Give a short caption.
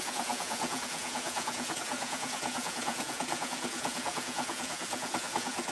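Belt-driven flywheel rig running steadily: an electric motor turning a heavy flywheel and alternator through V-belts, with a steady hum. An electric centrifugal water pump runs alongside, with water gushing from its outlet.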